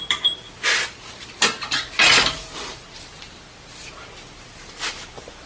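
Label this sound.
hydraulic press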